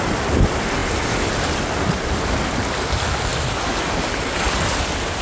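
Surf washing against the boulders of a rock jetty, a steady rushing noise, with wind on the microphone. There is a single brief thump a little under half a second in.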